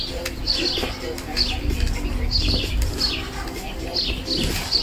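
A songbird chirping over and over: short high notes that fall in pitch, repeated about every half second.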